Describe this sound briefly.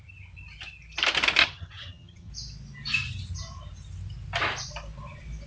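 Short rattles and clicks from a plastic container as fried shallots are shaken onto a bowl of sauced tofu.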